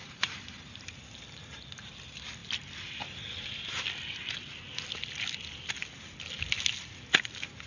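A hand pressing and packing wet mud over a rat hole: scattered crackles and clicks of soil, with a low thump near the end.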